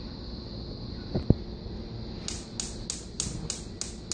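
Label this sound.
cooking sounds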